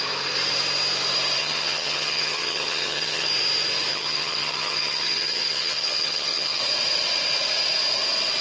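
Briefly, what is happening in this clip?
Birchmeier AS 1200 battery-powered spray blower running steadily: a loud rush of air with a high, steady fan whine.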